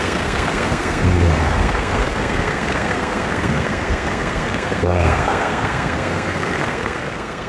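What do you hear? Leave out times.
Steady rushing noise of heavy rain and rain-swollen water: a stream running high, near to flooding the bridge.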